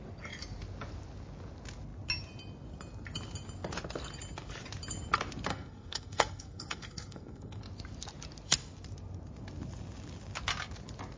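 A teaspoon clinking against a china teacup as tea is stirred, with scattered clinks of cups and crockery at several pitches and a few sharper clicks, the loudest about eight and a half seconds in.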